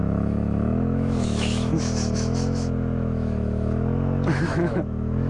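Motorcycle parallel-twin engine idling close by, steady, its pitch wavering slightly up and down. A short rush of hissing noise comes about a second in.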